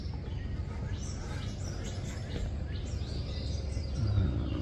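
Several birds chirping and singing in a steady stream of short, sliding calls, over a steady low rumble of outdoor background noise.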